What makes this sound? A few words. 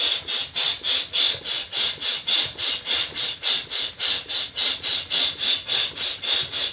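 balloon pump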